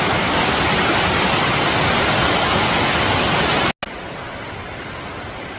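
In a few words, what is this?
water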